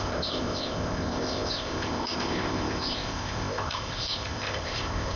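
Small birds chirping in short, repeated calls over a low steady rumble, with a few sharp light clicks.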